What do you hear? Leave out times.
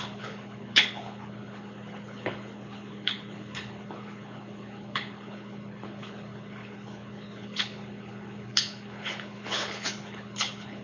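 Watermelon being bitten and chewed up close: about a dozen short, crisp, wet crunches and mouth sounds spaced irregularly, over a steady low hum.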